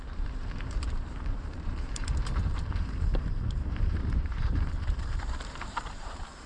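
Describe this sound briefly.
Mountain bike riding downhill on a dirt trail: tyres rolling over the trail surface and the bike rattling over bumps, with wind rumbling on the microphone.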